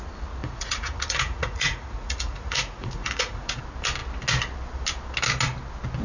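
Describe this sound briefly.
7.62×39 mm cartridges being pressed one at a time into an AKM magazine, each round going in with a sharp metallic click. The clicks come irregularly, sometimes two close together.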